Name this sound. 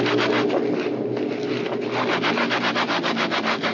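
soap lathering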